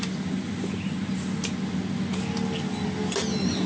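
Steady low background hum with faint taps and one sharp click about three seconds in, from hands handling a tablet on a work mat.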